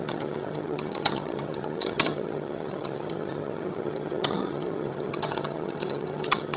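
Computer keyboard being typed on: scattered, uneven keystrokes with pauses between them, over a faint steady hum.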